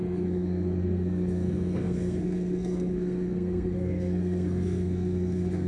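A ship's engine running steadily, a constant low hum.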